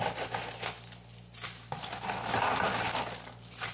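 Packaging being handled: irregular crinkling and rustling of wrapping, with small clicks and knocks.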